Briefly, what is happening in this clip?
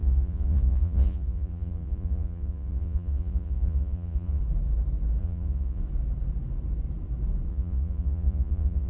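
Car driving, heard from the car.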